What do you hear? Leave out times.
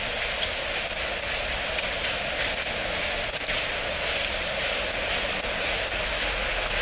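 Yellow-throated bunting giving short, high calls that each drop in pitch.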